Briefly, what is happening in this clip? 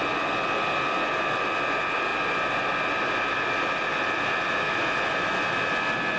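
Mirage III jet fighters' Atar 09C turbojets running at taxi power: a steady high whine over a rushing hiss.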